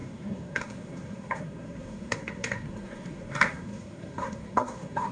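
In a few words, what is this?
frying butter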